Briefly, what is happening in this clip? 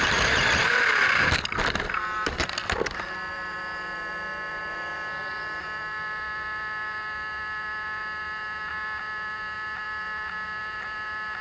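Onboard sound of a Vaterra Twin Hammers electric RC rock racer driving over dirt and gravel: rushing and rattling.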